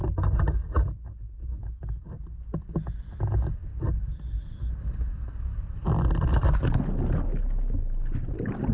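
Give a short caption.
A scuba diver breathing underwater.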